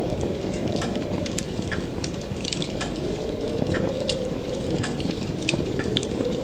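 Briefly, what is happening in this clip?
Handling noise from a handheld camera: a faint low rumble with many small, irregular clicks and crackles.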